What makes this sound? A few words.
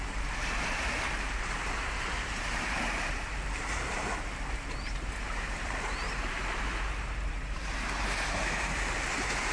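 waves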